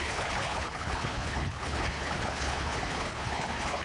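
Milkfish thrashing in a crowded harvest net, a dense, steady splashing of water.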